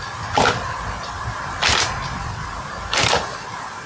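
Three short, dull smacks, about a second and a half apart, from a mallet wrapped in a paper bag and a plastic bag striking a canvas covered with blobs of wet acrylic paint, splatting the paint out.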